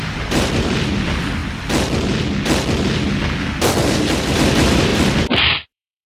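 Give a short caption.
Heavy booming hits, each ringing out.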